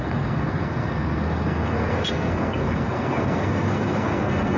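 Steady car and traffic rumble from vehicles moving through a busy car park, with a single sharp click a little over two seconds in.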